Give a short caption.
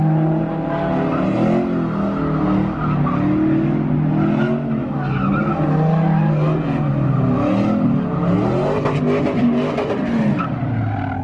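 Cars drifting and doing donuts on pavement: engines revving up and down, with tyres squealing and skidding.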